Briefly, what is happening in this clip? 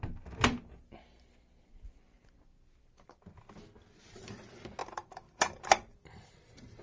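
Scattered knocks and clicks of household things being handled.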